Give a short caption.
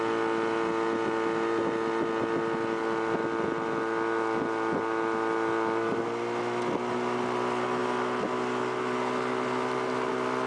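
1974 Mercury 20 hp two-stroke outboard motor running steadily under way, pushing the boat.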